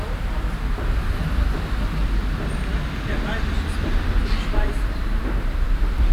cologne, kleiner griechenmarkt, gastronomie + strasse
gastronomie mit tischen auf der strasse, gesprächsfetzen, die küchenklingel, verkehr
soundmap nrw - social ambiences - sound in public spaces - in & outdoor nearfield recordings